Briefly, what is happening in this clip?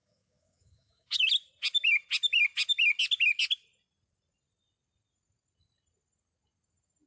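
Sooty-headed bulbul singing sharp and clear.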